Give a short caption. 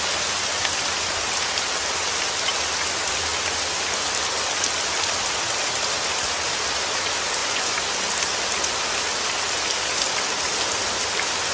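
Steady rain falling.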